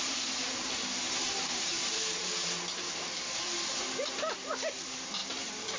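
Water spinach sizzling as it is stir-fried in a wok over a high-flame gas burner, with a metal spatula scraping and knocking against the wok. A quick run of louder spatula scrapes and clanks comes about four seconds in.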